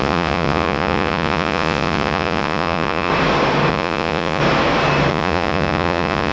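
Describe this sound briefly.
Airliner jet engines running at idle on the apron: a steady, loud rush with a faint thin whine that comes and goes.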